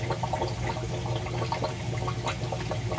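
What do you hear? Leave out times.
Aquarium water trickling and splashing.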